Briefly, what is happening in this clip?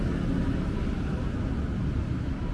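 Busy city road traffic, a steady mix of car and bus engines and tyre noise, with voices of passers-by mixed in.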